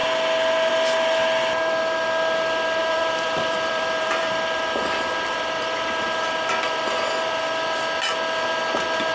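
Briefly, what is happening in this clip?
A few light clicks and knocks of metal being handled.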